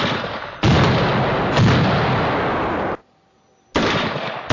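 Rifle grenades being fired at a target: five sudden loud blasts, each trailing off in a long echo, with a brief silent gap about three seconds in.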